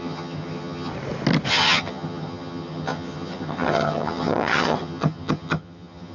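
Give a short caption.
A thin, flexible plastic cutting sheet crinkling as it is picked up and bent into a chute, and chopped onion sliding off it into an aluminium bowl.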